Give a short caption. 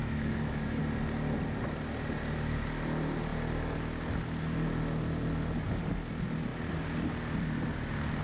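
ATV engine running steadily under way, its pitch wavering slightly with the throttle, over a steady rush of wind noise.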